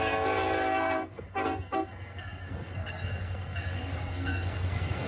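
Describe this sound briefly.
Freight train rumbling past.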